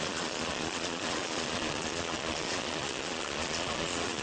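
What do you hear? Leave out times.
Ocean surf washing onto a beach, a steady, even wash of breaking waves.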